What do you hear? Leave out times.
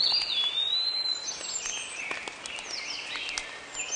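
Wild songbirds singing.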